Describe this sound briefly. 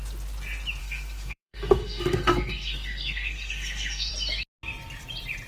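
Okra and yoghurt masala sizzling gently in a non-stick wok while a spatula stirs and scrapes it, with clicks of the spatula against the pan.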